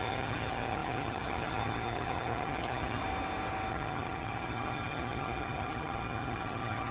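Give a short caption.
Narrow-gauge White Pass & Yukon Route passenger train running along the track, heard from an open coach platform: a steady rumble of wheels on rails with a steady high ringing tone over it, and wind gusting on the microphone.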